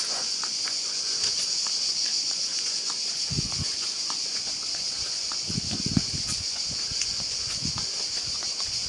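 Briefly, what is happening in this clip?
A dense, steady, high-pitched chorus of cicadas.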